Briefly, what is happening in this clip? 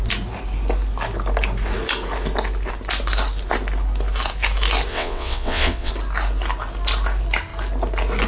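Close-up eating of crispy deep-fried pork knuckle: many irregular sharp crunches as the crackling skin is bitten, with chewing between. A steady low hum sits underneath.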